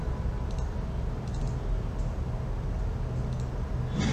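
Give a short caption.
Computer mouse clicking now and then over a steady low room hum.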